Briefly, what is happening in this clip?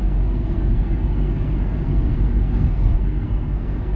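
Steady road and engine noise inside a Hyundai car's cabin while driving at city-road speed.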